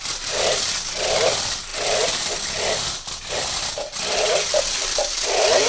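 Electric drive motors of a hand-gesture-controlled stunt RC car whirring in short repeated bursts, about two a second, as the car darts back and forth.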